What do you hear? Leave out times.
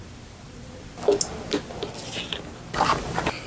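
Hand-stitching leather: irregular soft clicks and rustles of a needle and thread being drawn through pre-punched stitching holes as the leather is handled and flexed, with a few longer, louder scrapes of thread pulled tight.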